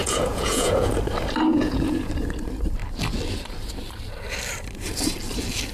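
Close-miked mukbang eating sounds: a spoonful of spicy Samyang ramen broth slurped near the start, then a paper tissue rustling as it is dabbed at the nose and mouth, in a few short noisy bursts.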